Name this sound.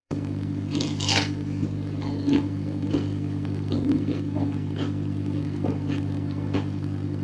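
chewing food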